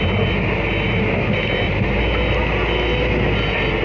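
Concrete mixer truck's diesel engine running as it manoeuvres, with its reversing alarm sounding a high beep that repeats at an even pace.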